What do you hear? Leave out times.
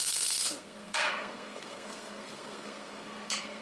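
Electric arc welding on a steel frame strut.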